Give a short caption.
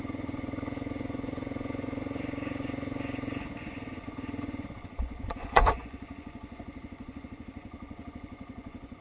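Dirt bike engine running under way.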